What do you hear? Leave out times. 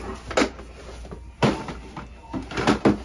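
Empty plastic lip-gloss tubes and a clear plastic storage box being handled and a plastic drawer unit rummaged through: a string of short clicks, clatters and knocks. A voice is heard at times.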